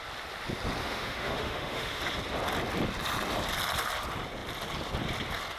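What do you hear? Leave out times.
Wind buffeting a camera microphone on an electric mountain bike riding over shingle and sand, with the crunch and rattle of tyres over stones and shells. The noise surges and eases unevenly, with scattered knocks from bumps.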